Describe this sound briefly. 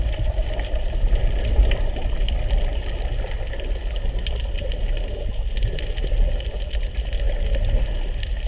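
Underwater ambience at a camera held below the surface.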